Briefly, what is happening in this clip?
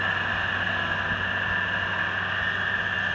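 New Holland T7.270 six-cylinder tractor engine running steadily under load, pulling a Kuhn power-harrow combination drill, with a steady high whine over the engine.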